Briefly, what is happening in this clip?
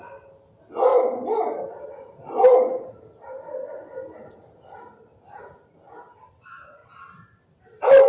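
A dog barking: about eight loud barks at irregular intervals.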